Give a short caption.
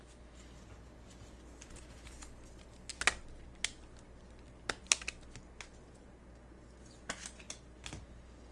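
Hands handling small objects at a desk.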